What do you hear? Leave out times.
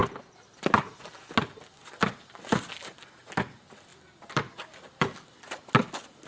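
Basketball dribbled on an asphalt driveway.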